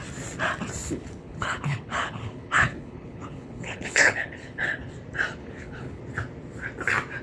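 Small terrier making short, breathy huffs at uneven intervals, about a dozen in all.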